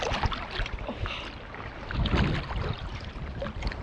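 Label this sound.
water splashing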